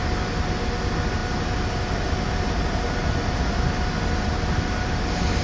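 Train running on the line close by: a steady rumble with a faint high whine, and a single thump near the end.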